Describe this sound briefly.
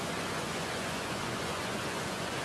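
Muddy floodwater pouring over a low dam and churning into whitewater below, a loud, steady rush.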